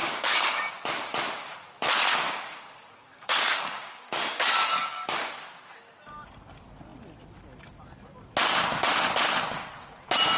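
About a dozen pistol shots fired in quick, uneven strings, with a pause of about three seconds past the middle. Some shots are followed by a short metallic ring from steel plate targets being hit.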